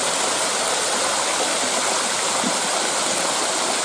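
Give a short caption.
Small waterfall splashing down a mossy rock face.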